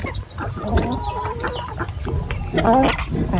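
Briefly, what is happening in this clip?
Chickens clucking and giving short calls, some rising and falling, as they feed at a split-open green coconut, with scattered sharp clicks of beaks pecking at it.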